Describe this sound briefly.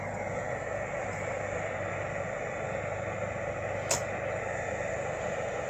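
Steady hiss of a small propane torch flame heating an oxalic acid vaporizer as it fumes a beehive.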